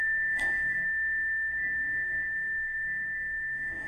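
Two tuning forks from a one-octave chakra set, the D and E, struck one against the other and ringing together as a steady high two-note tone that fades slowly. A light click sounds about half a second in.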